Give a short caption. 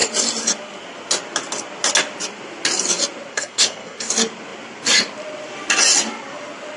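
A metal spoon scraping thick blended paste out of a stainless-steel mixer-grinder jar into a steel pot, in short, irregular rasping strokes with light clinks of steel on steel.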